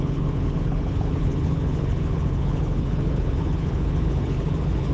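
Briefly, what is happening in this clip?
Helicopter in flight, its engine and rotor running steadily and loudly, with several constant low hums under a noisy rush.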